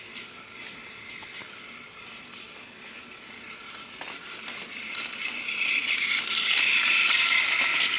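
Motorised toy Thomas the Tank Engine running on plastic TOMY track: its small motor and gears whir, with clicks from the wheels on the track. The sound grows steadily louder as the engine approaches, peaks about seven and a half seconds in, then drops off sharply near the end.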